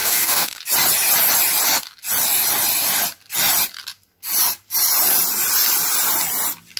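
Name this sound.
spray paint can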